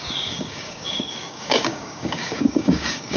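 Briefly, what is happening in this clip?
Light knocks and rubbing from handling a partly stripped wooden drawer, a few sharp clicks among them. A few short high bird chirps and a steady high insect trill run underneath.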